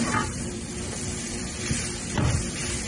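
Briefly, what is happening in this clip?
Rice frying in a nonstick pan with a light sizzle while a plastic spatula stirs and scrapes through it. There are a few sharp knocks of the spatula against the pan.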